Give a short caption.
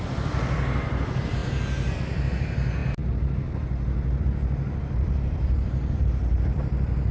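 Outdoor street noise: a steady low rumble of road traffic.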